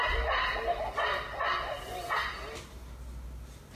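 Baboon barking: about five short, harsh barks in the first two and a half seconds, played back through a tablet's speaker.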